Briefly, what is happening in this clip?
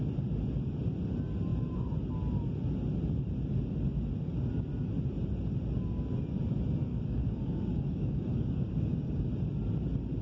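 Steady low rumble of a jet airliner's engines and rushing air, heard from inside the passenger cabin.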